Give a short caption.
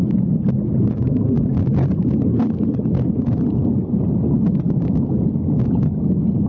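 Steady, muffled underwater rumble heard through a camera's waterproof housing, with scattered faint clicks and crackles.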